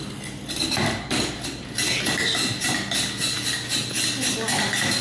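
Serrated bread knife sawing and scraping at a block of clear ice, in rapid repeated rasping strokes that begin about a second in.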